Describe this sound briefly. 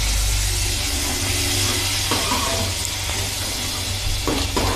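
Onion-tomato masala with soaked crushed soya chunks sizzling in mustard oil in a metal pan, with a steady hiss.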